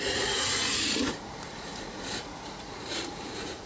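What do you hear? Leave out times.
Snap-off craft knife cutting through printed paper on a cutting mat, partly drawn along a steel ruler.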